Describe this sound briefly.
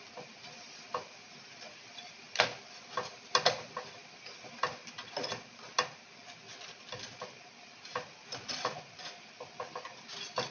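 Metal fork tapping and clicking against a nonstick frying pan as bread rolls are turned over.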